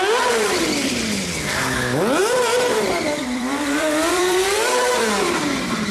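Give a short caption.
Stunt motorcycle engine revving hard, its pitch rising and falling several times as the rider works the throttle, with tyre skid noise.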